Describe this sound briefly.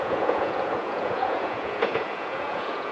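JR West KiHa 120 diesel railcar approaching from far down the line, heard faintly as a steady rail hum with scattered light clicks from the track.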